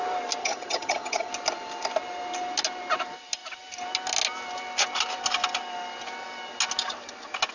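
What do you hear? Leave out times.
Small metal clicks and clinks, scattered and irregular, of brass air-hose fittings and hand tools being handled and set down on a wooden workbench.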